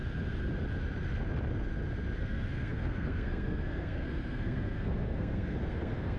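Electric skateboard climbing a hill at speed: loud wind rumble on the GoPro's microphone, with a steady high-pitched whine from the board's motors over it.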